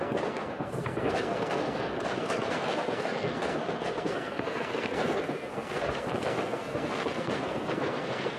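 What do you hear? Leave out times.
Aerial fireworks bursting in a dense, unbroken barrage of overlapping bangs and crackle.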